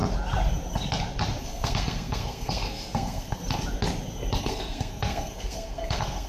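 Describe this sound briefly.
Basketball bouncing on a hard court during play, an irregular run of sharp bounces, with players' voices faint underneath.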